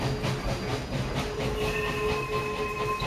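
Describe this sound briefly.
A steam train rolling along the track, heard from an open car behind the coal-fired locomotive.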